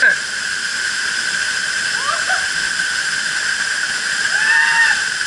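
Waterfall pouring into a rocky plunge pool: a steady, even rush of falling water. Two short cries rise over it, one about two seconds in and a louder one about four and a half seconds in.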